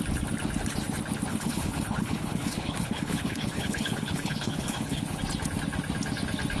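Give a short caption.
A steady, low engine drone like a motor idling.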